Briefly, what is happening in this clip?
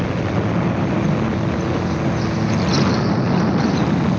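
Gyroplane engine and pusher propeller opening up to full power for a takeoff run.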